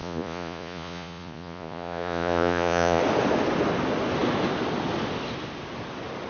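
Ocean swell washing over a rock ledge: a rush of surging whitewater that builds about one and a half seconds in, peaks, and slowly drains away.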